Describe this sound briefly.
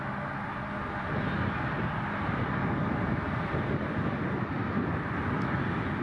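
Claas self-propelled forage harvester chopping grass and blowing it into a trailer, with a tractor running alongside.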